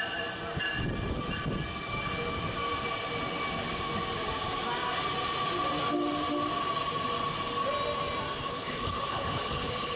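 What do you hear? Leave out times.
Metra bilevel gallery passenger cars rolling past, their wheels rumbling on the rails, with a steady high-pitched wheel squeal over the rumble.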